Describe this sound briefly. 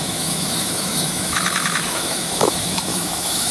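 GWR Castle-class 4-6-0 steam locomotive standing in steam, hissing steadily.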